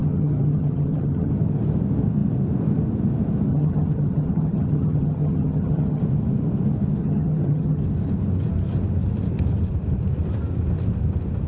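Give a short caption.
Steady low cabin rumble of a jet airliner rolling on the ground after landing, engine noise and runway rumble heard from inside the cabin, with a few faint rattles.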